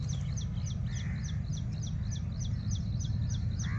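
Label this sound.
bird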